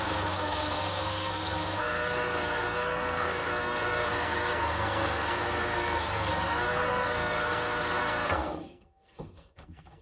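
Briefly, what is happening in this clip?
Clarke wood lathe running with a steady motor hum while sandpaper is held against the spinning turned wooden mallet, a continuous rubbing, rasping sanding sound.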